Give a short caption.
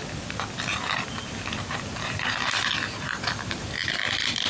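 A sheet of paper crinkling and rustling as fingers fold and crease it into an origami boat.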